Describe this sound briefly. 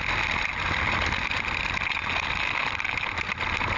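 Quad bike engine running at speed, heard from an onboard camera, mixed with heavy wind noise on the microphone.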